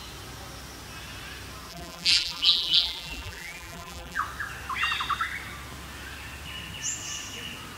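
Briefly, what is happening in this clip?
Birds calling in several short bursts of quick chirps and downward-sliding notes, with pauses between the bursts.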